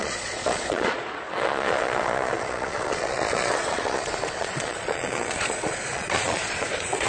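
Fireworks going off: a sharp bang about half a second in, then a steady hissing spray of sparks from a ground-launched firework, and from about two-thirds of the way through a run of crackling pops that grows denser toward the end.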